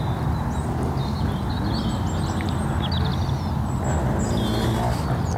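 Outdoor ambience: a steady low rumble with small birds chirping and warbling faintly in the background, one warbling phrase coming in about halfway through.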